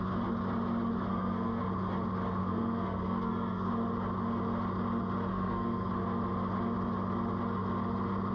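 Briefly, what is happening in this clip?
Oliver 70 tractor's six-cylinder engine running steadily at an even speed while being driven.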